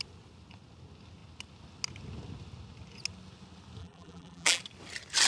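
Handling of a die-cast toy car and a plastic basket of toy cars: scattered light clicks, then short loud rattles near the end as the toy goes into the basket among the other cars.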